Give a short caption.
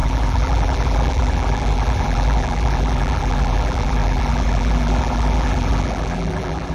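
Mack R688 dump truck's diesel engine idling.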